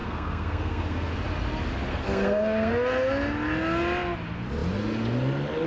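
Ferrari F355 Spider's V8 accelerating hard away. The engine note rumbles low at first, then climbs in pitch, dips at a gear change a little after halfway, and climbs again.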